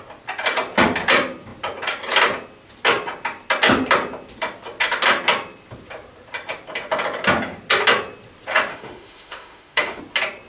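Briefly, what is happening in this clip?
Hand wrench clinking and knocking on the nut and steel of a front shock absorber mount under a 1957 Chevy 3100 pickup: irregular metallic clicks in quick clusters with short pauses, as the nut is worked by hand.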